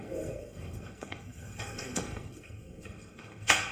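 Soft rustles and handling noises from plastic wrap and cardboard packaging being opened, then a single loud, sharp noise near the end.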